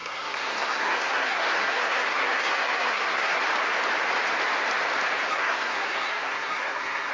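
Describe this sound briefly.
Congregation applauding.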